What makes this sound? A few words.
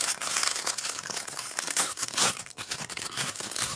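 plastic bag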